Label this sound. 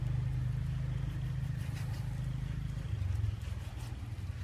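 engine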